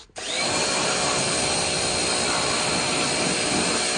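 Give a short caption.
Pressure washer running and spraying water onto an alloy wheel, rinsing off iron-removing wheel cleaner. It comes in three bursts that start and stop abruptly.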